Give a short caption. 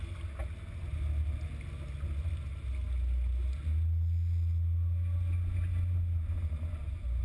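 Water splashing and rushing over the microphone as a Jeep Wrangler JK drives through deep water, over a heavy, deep rumble.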